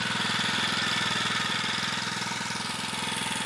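Small single-cylinder engine running steadily with a rapid, even firing beat. The owner says it runs on hydrogen and oxygen gas from a battery-powered water electrolysis unit fed into its air intake, with no petrol.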